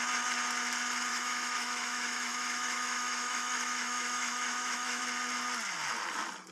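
Electric countertop blender grinding chillies, shallots, garlic, ginger and belacan into a paste, its motor running at a steady pitch. About five and a half seconds in it is switched off and the motor winds down with a falling pitch.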